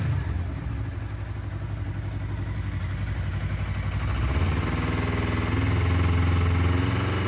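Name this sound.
motorcycle engine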